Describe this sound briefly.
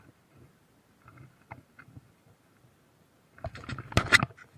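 Water splashing and sloshing right at the camera.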